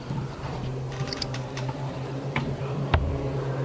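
A steel-tip dart landing in a bristle dartboard with a short thud about three seconds in, among a few faint clicks. A steady low hum runs underneath.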